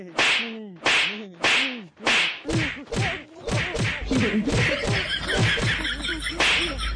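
A rapid series of loud slaps, each followed by a short falling tone. They start about one every half second, come faster and closer together from about three seconds in, and end with one more loud crack near the end.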